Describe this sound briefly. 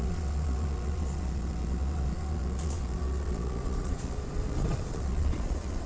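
Single-deck Stagecoach bus, fleet number 34459, with its diesel engine idling.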